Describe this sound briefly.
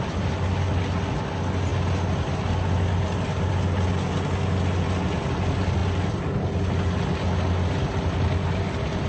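Kubota DC-60 combine harvester running steadily: a constant diesel engine drone with a steady tone riding above it.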